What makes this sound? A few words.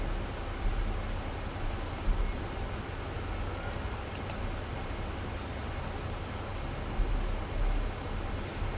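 background noise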